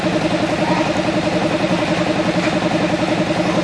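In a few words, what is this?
engine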